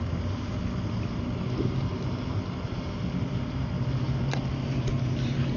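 A steady low mechanical hum, like a motor running, holding one pitch over a low rumble, with a few short clicks near the end.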